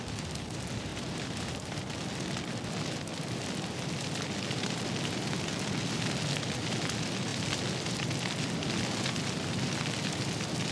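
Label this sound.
grass fire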